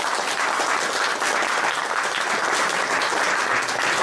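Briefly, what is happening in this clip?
An audience applauding, many hands clapping together in a steady, continuous round.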